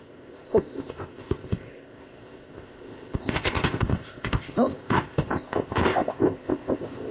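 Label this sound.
puppy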